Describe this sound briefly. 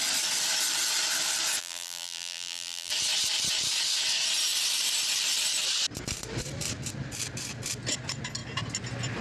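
Hand-held angle grinder grinding a chrome-plated steel motorcycle exhaust header pipe: a loud, steady, harsh grinding.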